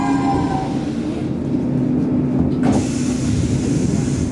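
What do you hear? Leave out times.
Stockholm Metro C15 train coming to a stop at a station platform.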